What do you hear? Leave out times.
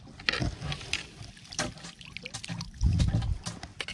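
Wading through shallow water over rocks while a scoop net works the water: irregular splashing and sloshing, with scattered sharp clicks and knocks.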